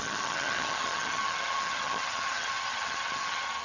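Subway train in an underground station: a steady rushing noise with a thin high whine running through it, cutting off suddenly near the end.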